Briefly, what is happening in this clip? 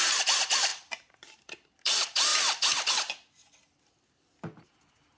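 Cordless drill with a step bit (Unibit) cutting and deburring a hole in the metal diode mounting plate of a battery charger's rectifier.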